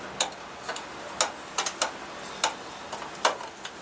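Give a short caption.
Irregular clicks and taps of a hand screwdriver and small screws against the sheet-metal thermostat bracket of a baseboard heater, as the thermostat's mounting screws are fitted, over a steady hiss.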